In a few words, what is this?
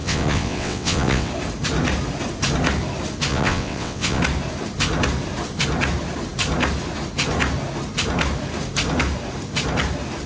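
production machine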